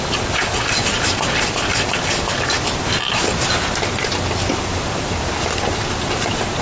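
Scattered light clicks and scrapes of water pump mounting bolts being threaded in by hand, metal on metal against the pump housing. The bolts are clean and go in easily.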